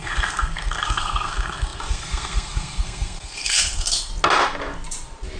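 Cocktail poured in a thin stream from a stainless-steel shaker through its strainer into a martini glass. About three and a half seconds in come two sharp knocks and clinks, the second the loudest, as the metal shaker is set down on the table.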